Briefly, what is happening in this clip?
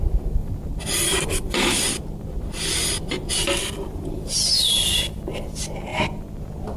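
A metal spoon and glass bowl of noodle soup being handled: a row of short scraping and rubbing noises.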